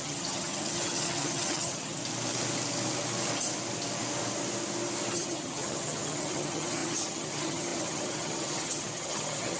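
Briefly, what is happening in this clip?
Kirk-Rudy paper-handling machine running: a steady mechanical hum from its chain drives, sprockets and conveyor belts.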